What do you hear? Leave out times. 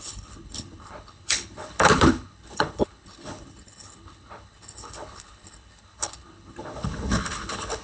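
Soft rustling and small clicks of hands handling rickrack trim, ribbons and wooden beads on a bunting string.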